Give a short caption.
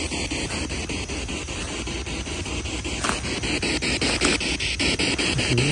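Spirit box radio scanner sweeping through stations.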